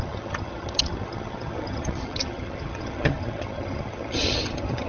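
Small plastic parts of a Nendoroid figure handled by hand: a few light clicks, a soft knock about three seconds in, and a brief rustle near the end.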